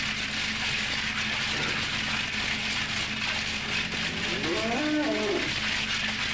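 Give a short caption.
Cattle mooing.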